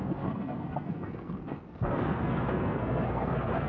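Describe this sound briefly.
An early open motor car's engine rattling along, heard on a worn early-1930s sound-film track with heavy crackle and hiss.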